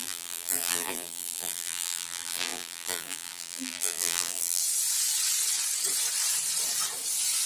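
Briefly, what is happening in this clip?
Boiled chow mein noodles and vegetables sizzling in hot oil in a metal kadai while a spatula stirs and tosses them, scraping and knocking against the pan.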